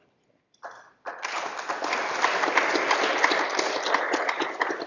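Audience applauding, starting about a second in and tapering off near the end.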